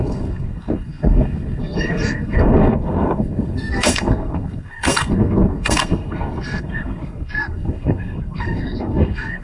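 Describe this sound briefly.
Snow geese calling: a continuous chorus of many short, high, wavering calls, over a low wind rumble on the microphone.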